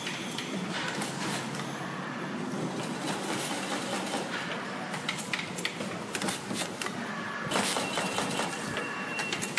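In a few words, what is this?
crimping machine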